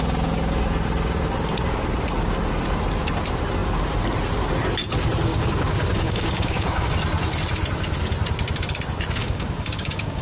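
Lever chain hoist (come-along) ratcheting in runs of rapid clicks as its handle is pumped, pulling the accident-damaged front apron of a car straight. A low steady engine hum runs underneath.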